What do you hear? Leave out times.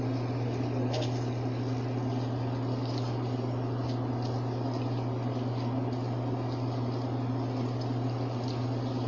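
Mixed vegetables (carrot, peas, corn, green beans) sizzling steadily in hot oil in a pan, with a few light clicks of a silicone spatula stirring them. A steady low hum runs underneath.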